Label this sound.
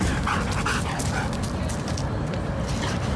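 dog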